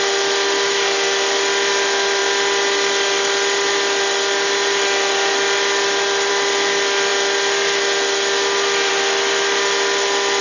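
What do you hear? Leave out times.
Wood router running with a steady high whine as it copy-carves a wooden hammer handle on a metal lathe.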